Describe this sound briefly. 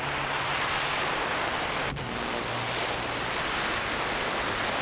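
TBS Discovery Pro quadcopter's four brushless motors and propellers whining in flight, their pitch shifting up and down with the throttle.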